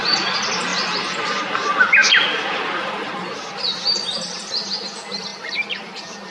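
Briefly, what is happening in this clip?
Small songbirds calling.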